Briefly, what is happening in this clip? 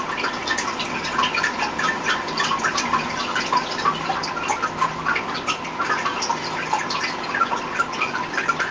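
Aquarium water dripping and trickling in quick, irregular drops, over a faint steady tone.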